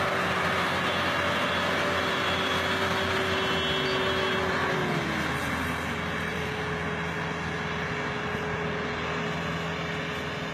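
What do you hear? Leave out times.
Massey Ferguson 385 tractor's four-cylinder diesel engine working hard under a heavy sugarcane load.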